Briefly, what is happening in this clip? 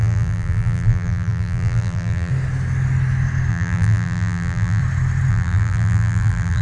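Massey Ferguson 6465 tractor and Vicon RF 2235 round baler running steadily in the distance, a constant low drone.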